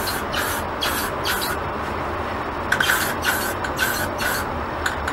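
Rust-Oleum aerosol spray paint can hissing in quick short bursts, a light dusting of paint, with a pause of about a second near the middle.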